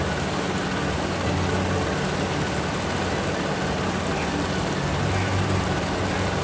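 Meatballs in a thick sweet-sour chilli sauce sizzling and bubbling in a steel wok on the stove, a steady crackling hiss over a low hum.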